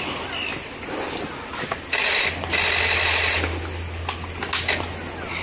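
Camera shutters firing in rapid bursts, two runs of fast clicking close together around the middle, with a few single shutter clicks. Faint bird chirps sound behind them.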